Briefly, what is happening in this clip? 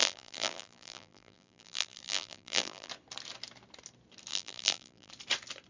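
Trading-card pack wrappers being torn open and crinkled, with the cards inside handled, in quick irregular bursts of rustling and ripping one after another.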